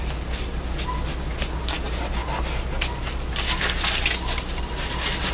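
Hands working black colour along the edges of a paper art page and shifting the sheet on the table: faint, scratchy rubbing made of many short strokes.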